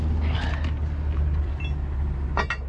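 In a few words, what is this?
truck engine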